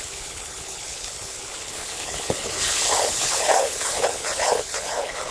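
Onions and ginger-garlic paste sizzling in hot oil in a kadai, with a steady hiss throughout. A metal ladle scrapes and stirs through them in a run of strokes from about halfway through.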